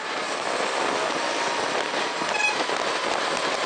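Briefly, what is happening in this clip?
Motorcycle engine running while riding, its tone drifting slowly up and down with road speed, under heavy wind crackle on a bike-mounted camera's microphone.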